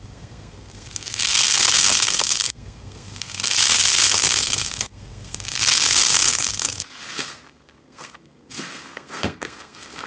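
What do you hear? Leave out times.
Slime squeezed and kneaded by hand, crackling and squelching.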